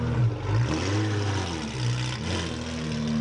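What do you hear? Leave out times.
Pagani Zonda HP Barchetta's V12 driven at low speed and revved, its pitch rising and falling over and over.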